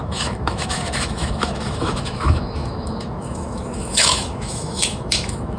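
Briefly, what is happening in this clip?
Paper and masking tape being handled: scattered soft rustles, taps and crinkles of folded paper.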